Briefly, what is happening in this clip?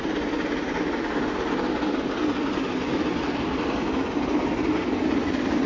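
LMS Royal Scot class 4-6-0 steam locomotive 46100 Royal Scot running through the station with its train.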